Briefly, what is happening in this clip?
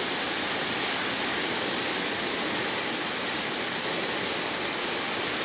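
Whitewater rapids rushing over rocks: a loud, steady rush of water.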